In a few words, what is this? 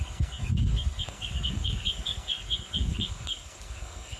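animal call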